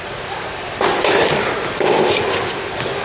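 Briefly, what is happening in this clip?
Tennis rally on an indoor court.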